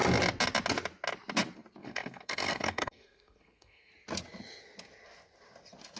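Hands and a tool scraping and clicking against wires and plastic at a car's under-bonnet fuse box in a quick run of noises that stops about two and a half seconds in, followed by one sharp click.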